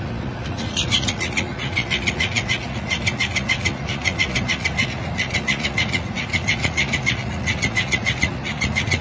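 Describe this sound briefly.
Motorized flopping toy fish flapping its tail.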